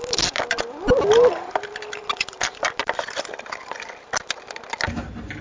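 Irregular clicks, taps and rubbing from hand work: a flexible corrugated plastic hose being pushed and twisted onto a diesel heater's port, and the heater unit shifted on a wooden bench.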